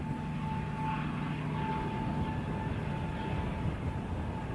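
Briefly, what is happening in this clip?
Diesel-hydraulic locomotive ÖBB 2143 with its SGP twelve-cylinder engine working hard under load as it hauls a train uphill. A steady low engine drone grows louder as the locomotive approaches.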